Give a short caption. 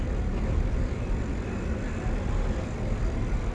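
Wind buffeting the microphone and tyre noise of a moving bicycle: a continuous, uneven low rumble with no distinct events.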